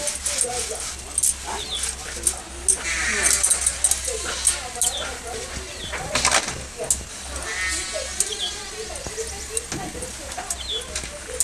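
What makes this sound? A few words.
animal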